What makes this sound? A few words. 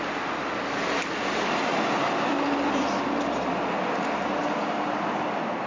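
traffic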